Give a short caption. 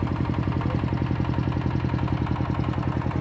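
Dongfeng S1115 single-cylinder diesel engine being hand-crank started.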